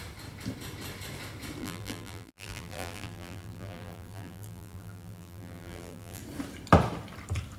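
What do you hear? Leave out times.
Aluminium foil crinkling and a metal spoon scraping and clinking against a foil-wrapped baked dish on a plate.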